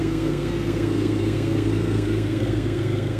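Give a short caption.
Farm tractor's diesel engine running at a steady note.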